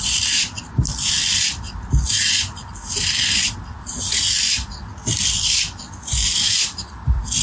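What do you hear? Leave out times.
Craft knife blade scraping thin slices off a block of compacted kinetic sand.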